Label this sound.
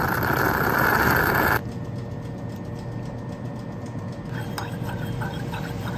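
moka pot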